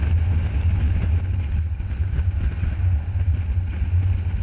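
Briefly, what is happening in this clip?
Motorcycle engine heard from the rider's own bike, rising in pitch as it accelerates.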